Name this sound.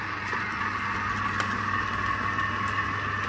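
citrus juicer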